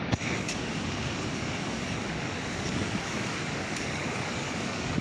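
Steady wash of sea surf mixed with wind on the microphone, with one brief sharp knock about a third of a second in.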